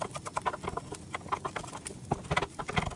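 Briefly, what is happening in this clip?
Kitchen knife chopping fresh parsley on a wooden cutting board: quick, uneven taps of the blade on the board, coming in runs with short pauses.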